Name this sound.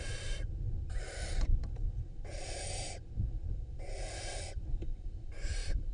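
barn owl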